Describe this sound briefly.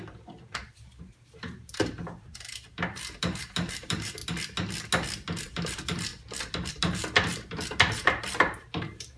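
Hand ratchet wrench clicking in quick runs as it tightens the brake caliper bracket bolts.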